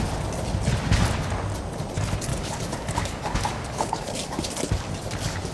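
Horse hooves clopping on hard ground, an irregular run of sharp knocks.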